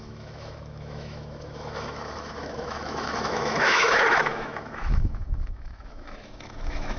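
Skateboard on smooth asphalt: urethane wheels rolling with a rising rumble, then a harsh scrape of the board lasting under a second just after three and a half seconds in. About a second later the board lands with a low thud, and the wheels roll on.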